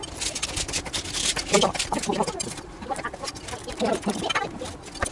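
Kitchen knife chopping chocolate sponge cake into cubes, the blade tapping repeatedly on a plastic cutting board. A few short voice-like sounds come in around the middle.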